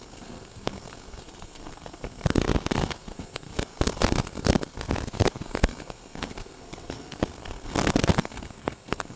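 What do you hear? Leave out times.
Crackling, distorted rush of noise on the FPV quadcopter's onboard audio in flight.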